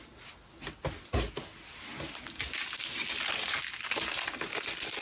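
Plastic mailing bag crinkling as it is handled, starting about two seconds in after a couple of soft knocks.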